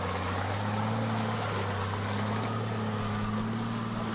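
Off-road vehicle's engine running steadily at an even pitch.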